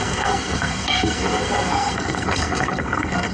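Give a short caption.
Rice congee bubbling on the boil in a pot.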